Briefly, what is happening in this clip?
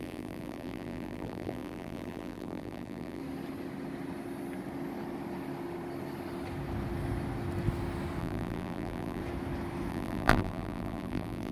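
A car engine idling with a steady hum.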